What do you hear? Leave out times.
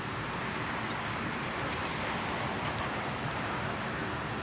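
Steady outdoor background noise, an even hiss and rumble, with a few faint high clicks.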